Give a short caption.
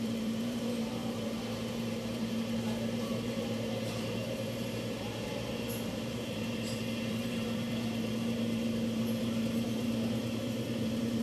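Electric hair clippers running with a steady buzzing hum while a haircut is in progress.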